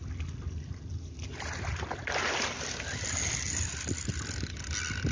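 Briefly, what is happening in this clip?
Wind buffeting the microphone and water slapping against a small boat's hull.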